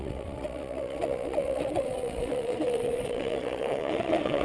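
Brushless electric RC speedboat running on the water: a steady motor whine that wavers in pitch with the throttle, with a lower tone near the end.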